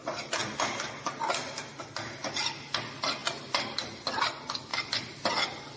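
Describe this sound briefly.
Steel ladle scraping and knocking against an aluminium pan as chopped vegetables and spices are stirred.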